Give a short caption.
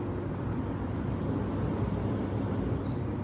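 Hot tub jet pump running: a steady motor hum with the water churning and bubbling.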